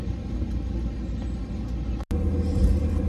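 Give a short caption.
Steady low cabin rumble of an Airbus A320 airliner taxiing, heard from inside the cabin.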